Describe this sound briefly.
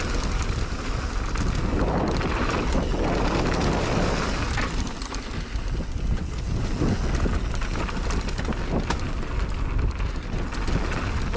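Wind rushing over the microphone and the rumble and rattle of a mountain bike descending a dirt bike-park trail at speed, with many small knocks from the bike hitting bumps.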